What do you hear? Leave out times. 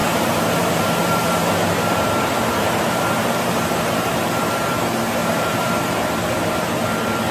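CT160BT85 ride-on floor scrubber running its scrub brushes and vacuum: a steady machine hum with a constant high whine, growing slightly fainter as it drives away.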